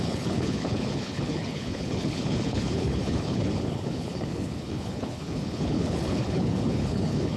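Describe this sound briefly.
Steam-hauled passenger train running, its carriages rolling along the track with a steady rumble and wind rush, heard from an open carriage window.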